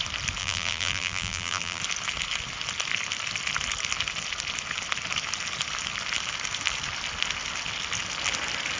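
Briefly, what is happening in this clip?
Food sizzling and spitting in a hot skillet, a steady crackling hiss that starts suddenly and runs on evenly, with a couple of dull knocks of the pan or utensils.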